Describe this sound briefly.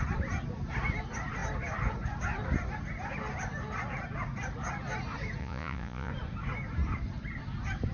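Dogs barking repeatedly in many short, high yaps, over a steady low rumble of wind on the microphone.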